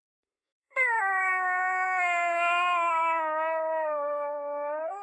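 Silence for about a second and a half, then a man's long, high-pitched scream held on one note, sagging slightly in pitch and wavering near the end.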